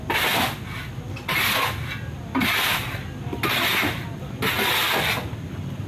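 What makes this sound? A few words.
shovel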